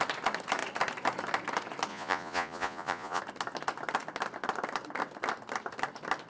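A small group of people applauding, many hands clapping out of step, which cuts off suddenly near the end.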